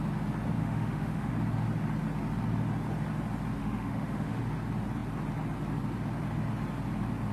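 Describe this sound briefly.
Boat engine running steadily at speed.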